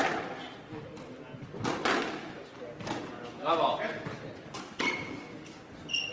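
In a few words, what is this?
squash ball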